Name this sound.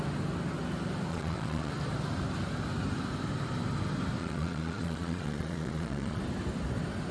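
urban noise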